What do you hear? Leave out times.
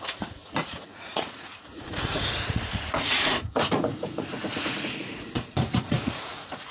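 Baked loaves being lifted out of a wood-fired oven and handled: scattered knocks and scrapes on the oven's iron floor.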